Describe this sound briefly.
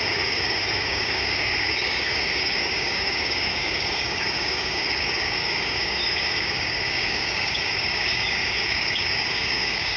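Steady outdoor insect chorus.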